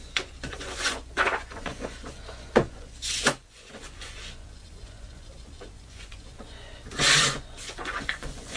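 Paper and craft supplies being handled on a tabletop: brief rustles and scrapes with a few light knocks, the loudest at the very start and about seven and a half seconds in.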